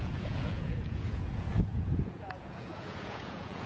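Wind buffeting the microphone, a low rumbling rush that eases a little after halfway, with a single thump just before it eases.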